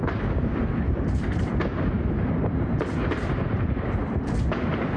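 Aerial firework shells bursting in a dense, continuous barrage: overlapping booms with sharp cracks about twice a second.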